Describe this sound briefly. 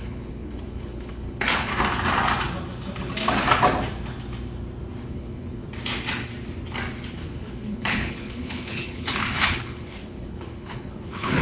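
Intermittent handling noise from assembling a bicycle.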